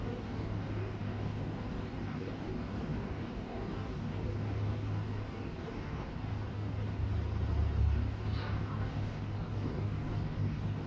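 Steady low engine rumble of a large motor yacht passing close, with the wash of its bow wave and wake. The rumble deepens and grows louder about seven and a half seconds in.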